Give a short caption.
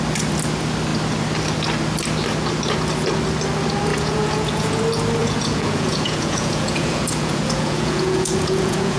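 A person chewing and eating breakfast food: wet mouth sounds with scattered sharp clicks.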